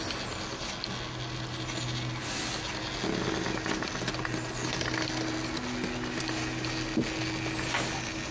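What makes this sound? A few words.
handling noise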